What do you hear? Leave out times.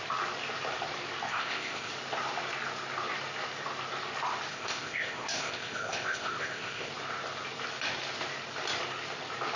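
Chicken pieces frying in a pot of oil: a steady sizzling hiss, with a few sharp clicks of metal tongs against the pot as the pieces are turned.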